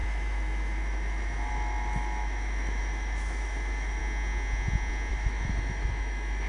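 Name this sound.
hum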